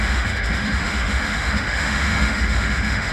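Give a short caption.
Kawasaki KLR650's single-cylinder engine running steadily at highway cruising speed, about 55 on the speedometer, with a constant rush of wind and road noise.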